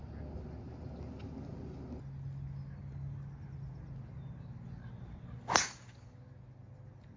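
A golf club striking the ball on a full swing: one sharp, loud crack about five and a half seconds in. Before it, a low rumble cuts off abruptly a little over one and a half seconds in, leaving a faint steady hum.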